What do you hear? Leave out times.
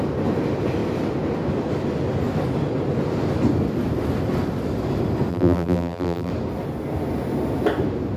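Inside a New York City Subway R62 car running on elevated track: a steady rumble of wheels on rail.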